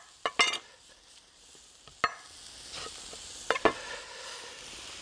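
Chef's knife cutting through a lemon on a wooden cutting board: several sharp knocks of the blade on the board, spread out, over the faint steady sizzle of lamb burgers frying on a griddle.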